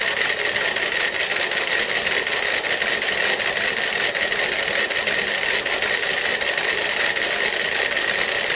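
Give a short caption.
Many mechanical metronomes ticking, set going one after another.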